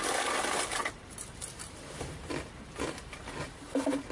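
Small cardboard cereal box and its paper inner bag rustling and crackling as they are handled, for about a second, then fainter handling noise. A brief voice-like sound near the end.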